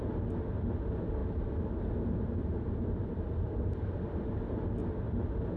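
Steady road and engine rumble of a car being driven, heard from inside the cabin.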